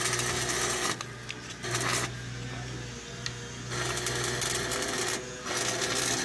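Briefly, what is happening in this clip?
Metal clinks and scraping as a segmented cutting blade and its flange are handled and fitted onto a grinder's spindle, in irregular bursts. A steady low hum runs underneath.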